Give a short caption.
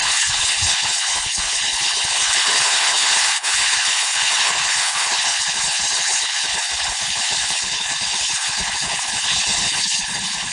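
Oxy-fuel cutting torch hissing steadily as it cuts through a steel bar.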